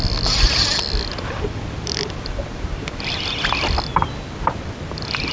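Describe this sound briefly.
Spinning reel being cranked fast to retrieve a lure, giving a high whir in three spurts, with a couple of light clicks in between.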